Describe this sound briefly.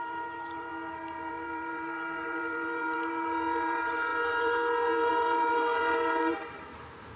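Diesel locomotive's horn sounding one short blast.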